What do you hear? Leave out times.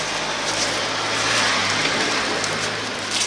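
Knife slicing blood sausage on a wooden cutting board.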